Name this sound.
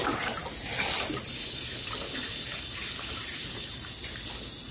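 watering can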